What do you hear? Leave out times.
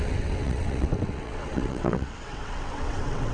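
Stadler GTW diesel commuter train running with a steady low rumble and wind noise on the microphone.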